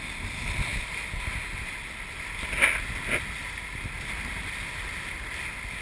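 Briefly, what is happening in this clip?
Water rushing and hissing along the hulls of an EDEL 35 sailing catamaran moving fast through choppy water, with a low rumble of wind on the microphone.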